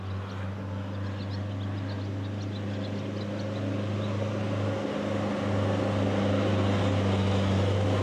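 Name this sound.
vehicle engine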